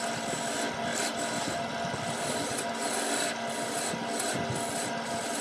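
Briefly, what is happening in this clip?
Wood lathe running with a steady hum while a hand-held turning chisel cuts the spinning wood. The cut is a continuous scraping with small irregular surges.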